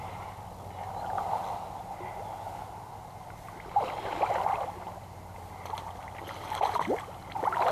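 Steady rush of creek water, with a hooked trout splashing and thrashing at the surface in bursts near the end.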